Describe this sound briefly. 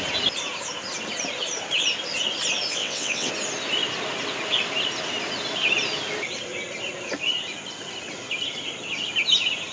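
Many small birds chirping and calling at once, a dense chorus of short, high calls.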